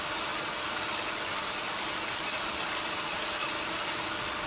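Steady hiss of background noise with a faint hum, unchanging, with no distinct events.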